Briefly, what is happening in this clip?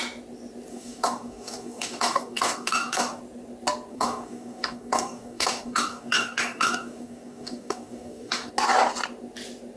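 Kitchen handling sounds at a stove: scattered clicks and knocks of containers and utensils.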